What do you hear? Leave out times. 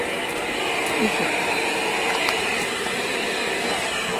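Vacuum cleaner running with a loud, steady, even rushing noise.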